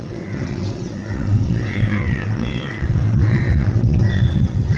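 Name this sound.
bird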